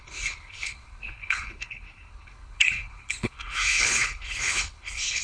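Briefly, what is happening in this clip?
Close-up eating sounds: slurping and sucking mussel meat and broth from the shells, with clicks of shell and cutlery.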